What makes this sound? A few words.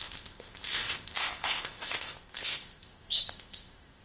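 rustling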